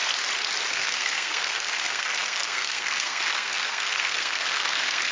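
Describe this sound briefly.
Studio audience applauding.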